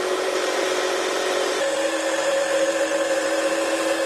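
Electric jigsaw running steadily as it cuts a cutout in a wooden board; its pitch steps slightly lower about two seconds in.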